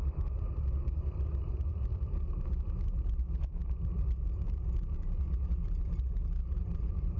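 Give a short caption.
Low, steady rumble of road vibration and wind noise picked up by a handlebar-mounted GoPro as a road bike rolls over pavement, with faint scattered ticks.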